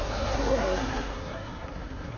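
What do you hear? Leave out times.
Bajaj Pulsar RS200 motorcycle riding, with heavy wind rush on the microphone over the engine.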